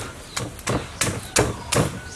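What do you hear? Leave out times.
Knife chopping into a large fish on a wooden chopping board: irregular sharp chops, some coming two or three in quick succession.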